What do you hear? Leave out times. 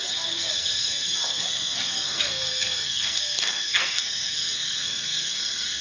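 Steady, dense high-pitched insect chorus droning without a break.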